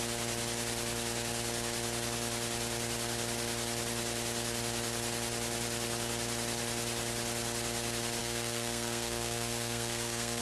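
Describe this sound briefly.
Steady electrical mains hum with a layer of hiss, unchanging in pitch and level: a stack of even buzzing tones from the recording feed.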